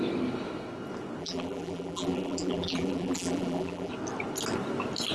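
A person quietly chewing a mouthful of soft ginger pudding from a ration pouch, with small wet mouth clicks scattered throughout.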